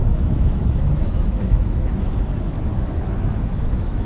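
Steady low rumble of city street traffic, with no single event standing out.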